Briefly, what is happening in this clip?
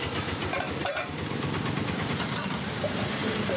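Gas stove burners hissing under cooking pans over a low, steady mechanical throb.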